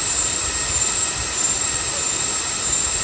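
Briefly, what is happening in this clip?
Cicadas droning steadily in a high-pitched whine.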